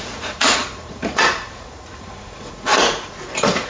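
Cardboard box being handled and opened by hand: three sharp cardboard snaps or taps, with a few lighter ones and some rustling near the end.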